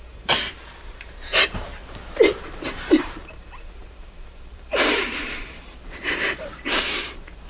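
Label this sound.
breathing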